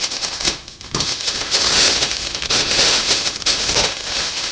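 Clear plastic packaging crinkling as it is handled and pulled off a small bag, with a short lull about a second in.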